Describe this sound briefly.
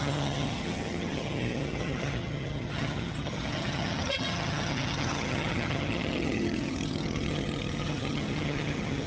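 Trucks and cars passing on a highway heard from the roadside: engines running and tyres on the road.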